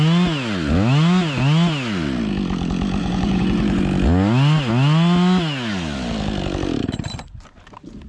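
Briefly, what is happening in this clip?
Gas chainsaw cutting into a redwood trunk.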